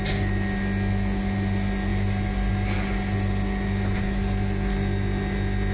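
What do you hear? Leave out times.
CTS climate test chamber's machinery humming steadily.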